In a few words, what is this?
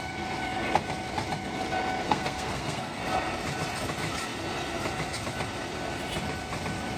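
train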